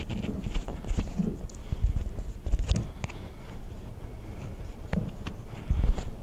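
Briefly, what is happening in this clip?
Handling noise at a lectern: irregular knocks, clicks and low thumps.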